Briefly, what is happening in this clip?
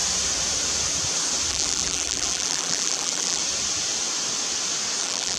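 Steady outdoor background hiss, brightest in the high range.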